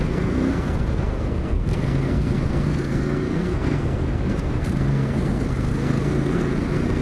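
KTM 890 Adventure R Rally's parallel-twin engine running steadily under way, its revs rising and falling a little as the throttle is worked. Heavy wind rumble on the microphone throughout.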